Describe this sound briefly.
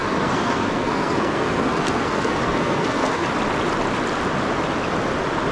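Steady rush of a high, fast-flowing river running over rocks.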